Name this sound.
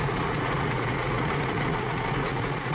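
dhol drums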